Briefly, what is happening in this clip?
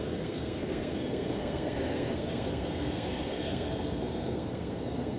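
Boeing 737-200's Pratt & Whitney JT8D jet engines running at taxi power as the airliner rolls past and turns away: a steady jet rumble.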